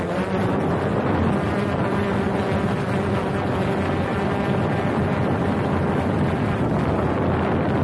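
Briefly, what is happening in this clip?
Autel EVO II quadcopter's motors and propellers buzzing close to the microphone, a steady multi-pitched drone whose pitch wavers a couple of times as the drone climbs, with wind on the microphone.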